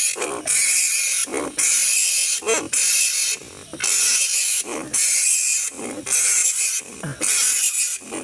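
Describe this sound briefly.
Large flying foxes (kalong) screeching and squabbling.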